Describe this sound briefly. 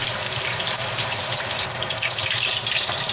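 Starch-coated salmon pieces deep-frying in a wok of hot oil.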